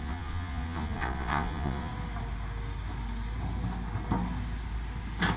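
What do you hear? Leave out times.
Kobelco SK200 hydraulic excavator's diesel engine running steadily under working load as the arm and bucket move. A few short sharp knocks from the bucket and linkage come through.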